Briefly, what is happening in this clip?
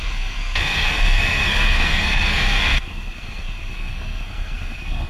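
Honda CRF250L's single-cylinder four-stroke engine running while riding along a dirt track.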